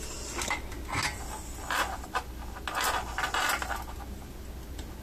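Light clicks, scrapes and rustles of tools and a circuit board being handled on a workbench as the soldering iron is taken up, about half a dozen short knocks over the first four seconds.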